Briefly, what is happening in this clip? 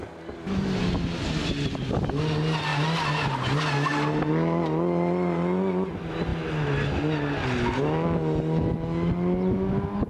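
Rally car engines at high revs, the pitch rising and falling as the cars accelerate, shift gear and lift off.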